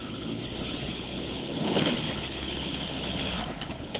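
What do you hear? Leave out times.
Ford Ranger 2.2 TDCi four-cylinder turbodiesel pickup driving, its engine and tyre noise growing gradually louder.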